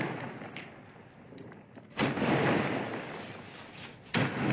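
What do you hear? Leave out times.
Aerial fireworks bursting overhead.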